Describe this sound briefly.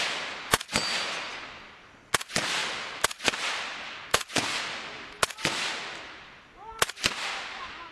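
Suppressed H&K MP7A1 firing, slowed down.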